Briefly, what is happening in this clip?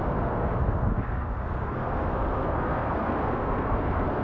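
Whitewater rapids rushing loudly and steadily around a kayak, heard close from the boat, with the sound sitting mostly low and deep.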